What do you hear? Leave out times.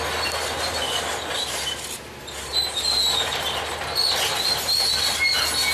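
Heavy earthmoving machinery at work.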